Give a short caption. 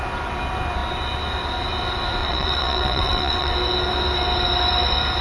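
Approaching freight train.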